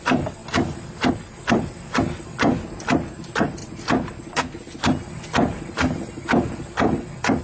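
Wooden pestle pounding sliced eggplant and long beans in a clay mortar, in a steady rhythm of about two strokes a second.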